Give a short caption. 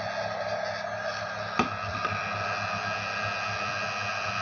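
Small hand-held air blower running steadily with a whine, blowing air over a phone's logic board to cool it after soldering.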